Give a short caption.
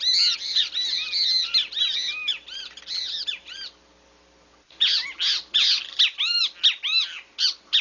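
Great kiskadee (bem-te-vi) calling.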